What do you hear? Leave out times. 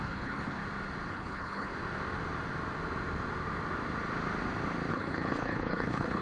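Motor scooter engine and traffic noise heard while riding in slow, dense city traffic, with wind on the microphone.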